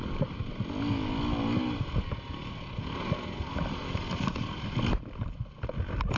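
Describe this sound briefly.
Off-road dirt bike engine revving up and down over rough sandy trail, with wind and rattle on the camera.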